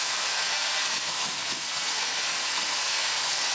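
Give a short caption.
Soybeans pouring from a grain cart's unloading auger into a semi's grain trailer: a steady, loud hiss.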